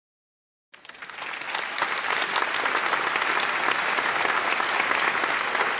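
Crowd applause, many hands clapping, swelling in about half a second in and then holding steady.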